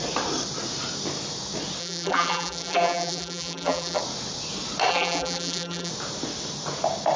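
Hard objects knocked and set down while working wood: about eight sharp, irregular knocks and clinks, the loudest about four and a half seconds in, over a steady faint hiss.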